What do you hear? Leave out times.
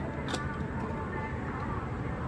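Gas station ambience with indistinct talk from a fuel pump's loudspeaker and steady traffic noise.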